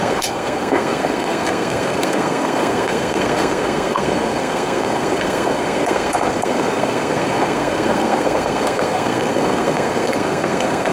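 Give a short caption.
Scattered clicks and taps of plastic and metal from handling a precision screwdriver kit, fitting a screw bit into the screwdriver handle.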